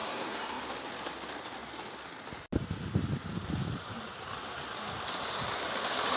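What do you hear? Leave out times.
Gauge 1 garden-scale model train running past on the track: a dense rattle of wheels on the rails with a rushing hiss.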